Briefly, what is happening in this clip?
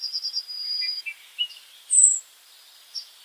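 Several small songbirds singing and calling together.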